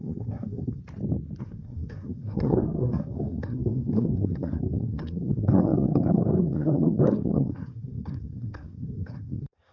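Footsteps on a gravel dirt track under heavy rumbling noise on the hand-held camera's microphone, loudest in the middle. The sound cuts off abruptly near the end.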